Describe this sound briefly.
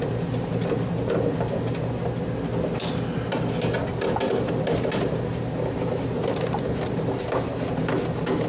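Irregular small clicks and ticks as screws are turned by hand with a screwdriver through a plastic drip tray grate, the tool and screws knocking lightly against the tray. A faint steady hum runs underneath.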